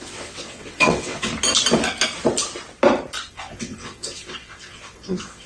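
Chopsticks and a metal spoon clicking and clinking against ceramic bowls while eating, a few sharp clicks among softer taps, the loudest about three seconds in, with soft mouth sounds of chewing.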